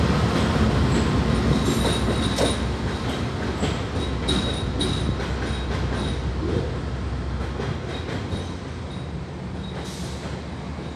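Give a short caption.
VIA Rail passenger train departing and rolling past: a steady low rumble of wheels on rail with many sharp clicks over rail joints and a few faint wheel squeals.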